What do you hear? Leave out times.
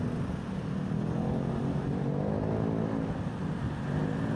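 Road traffic heard from a bicycle on a busy city street.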